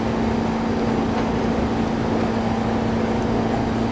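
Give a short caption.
Steady hum and rushing noise of an underground subway station's ventilation, holding one even low hum throughout.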